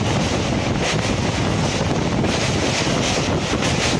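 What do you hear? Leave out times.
Loud, steady wind buffeting the microphone, with a constant low rumble underneath.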